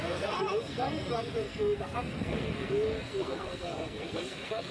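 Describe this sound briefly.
Background chatter of several people talking, over a faint steady high whine from a small electric RC helicopter, a T-Rex 450, flying far off.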